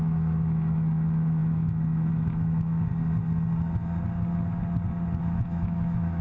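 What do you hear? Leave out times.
Sea-Doo personal watercraft engine running at a steady cruising speed of about 30-35 mph.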